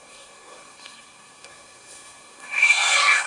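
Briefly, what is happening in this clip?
A black domestic cat meowing again and again: two faint meows.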